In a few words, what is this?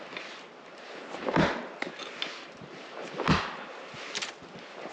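axe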